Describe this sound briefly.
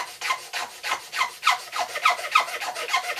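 Small hand file rasping on the red plastic switch slider of a Bosch multi-tool in quick, even back-and-forth strokes.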